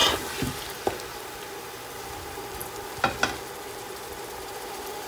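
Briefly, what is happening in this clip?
Ground onion paste sizzling steadily as it fries in hot oil, browning.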